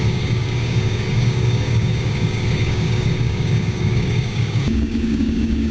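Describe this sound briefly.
Outboard motor on a tunnel-hull boat running steadily at speed, with water rushing under the hull. The engine's pitch shifts suddenly a few times.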